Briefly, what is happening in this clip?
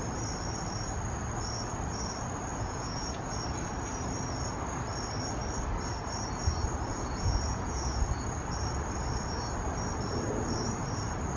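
Crickets chirping in a steady high-pitched chorus of rapid pulses over a low background rumble.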